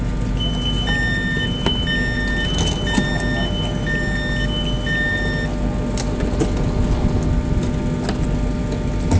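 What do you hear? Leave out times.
Door warning alarm of a Mark 4 passenger coach sounding as its doors open.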